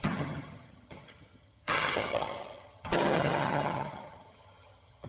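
Plastic aerobic step risers being pulled off the step and set down on the floor: three loud hollow clunks over about three seconds, the third the loudest, each trailing off over about a second, then a faint knock near the end.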